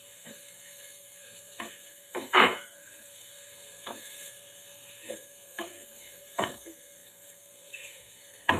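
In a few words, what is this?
stirring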